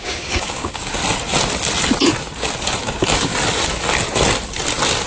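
Thin plastic shopping bags crinkling and rustling as hands grab and handle them, in irregular crackles.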